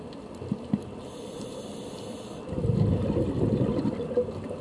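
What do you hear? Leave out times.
Scuba diver breathing through a regulator underwater.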